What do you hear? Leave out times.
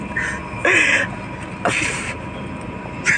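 Steady hum inside a car.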